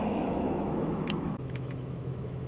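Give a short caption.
A vehicle engine running steadily as a low hum.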